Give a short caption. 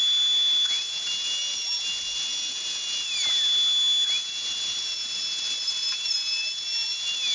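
Plunge router running as it bores 20 mm bench-dog holes through a jig into the bench top. A steady high whine runs throughout.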